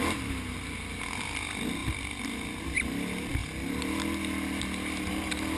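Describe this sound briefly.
Can-Am Outlander XXC ATV's engine revving hard, the pitch surging up and falling back again and again, with a few sharp knocks.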